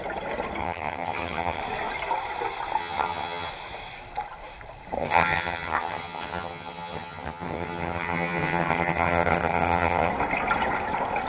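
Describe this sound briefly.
Muffled underwater bubbling and gurgling from scuba divers' exhaled bubbles and regulator breathing, picked up through an underwater camera housing.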